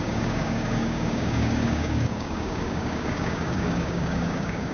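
Engine of a vintage bonneted single-deck bus idling steadily with a low even hum, while a car drives past in front of it near the end.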